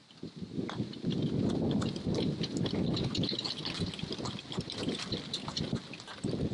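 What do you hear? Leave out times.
Wind buffeting the microphone in irregular gusts.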